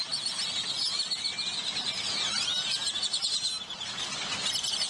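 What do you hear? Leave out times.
A large flock of great-tailed grackles calling all at once: a dense, unbroken chorus of overlapping squeals, whistles and chatter.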